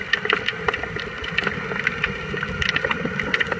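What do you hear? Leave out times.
Muffled underwater sound.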